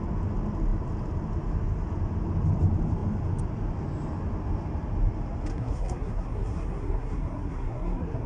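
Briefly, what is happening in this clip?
Steady low rumble of road noise inside the cabin of a 2017 Lexus cruising along a highway.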